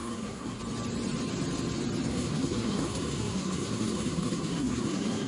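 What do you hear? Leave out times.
Hydraulic power unit of a horizontal scrap metal baler running steadily: the electric motor and hydraulic pump hum with a steady whine as the press's hydraulic cylinders work.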